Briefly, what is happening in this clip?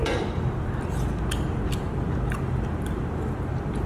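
A person chewing food, with scattered small clicks and taps from plate or fingers.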